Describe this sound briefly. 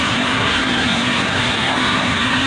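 Steady mechanical drone of a diesel railcar idling at the platform, a constant low hum over an even hiss.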